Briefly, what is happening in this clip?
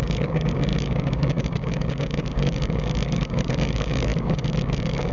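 Steady wind buffeting and rushing over a bike-mounted action camera's microphone at riding speed, mostly a low rumble.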